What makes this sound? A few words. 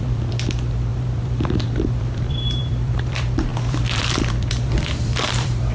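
pop-it fidget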